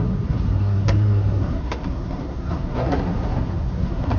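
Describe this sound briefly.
Truck driving through a parking structure.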